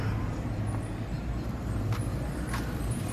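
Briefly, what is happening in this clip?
Road traffic on a town street.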